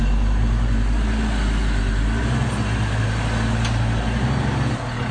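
Off-road 4x4's engine pulling steadily under load as the jeep crawls up a steep rutted dirt climb, the engine note rising about halfway through and easing slightly near the end.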